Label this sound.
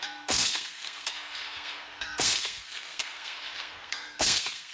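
rifle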